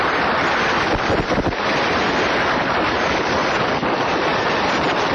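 Loud, steady rush of wind on a phone microphone in a moving car, mixed with road noise.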